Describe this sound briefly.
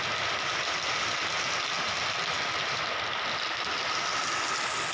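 Heavy rain pouring steadily, a dense even hiss of drops falling on gravel, leaves and trees.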